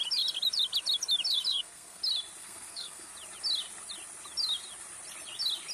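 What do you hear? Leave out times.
Kecial kuning, a yellow white-eye, singing: a long run of short, high, downward-slurred chirps. Some come singly with gaps and some run together in fast, dense bursts.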